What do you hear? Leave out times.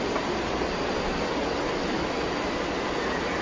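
Steady rushing noise of running water, like a nearby stream.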